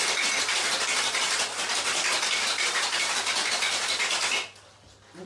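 Ice rattling hard in a cocktail shaker (shaker tin sealed with a speed cup) shaken vigorously, stopping about four and a half seconds in. A single sharp knock follows near the end.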